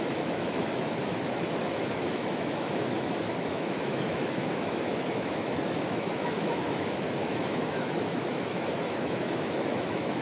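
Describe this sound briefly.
Shallow rocky mountain river rushing steadily over stones.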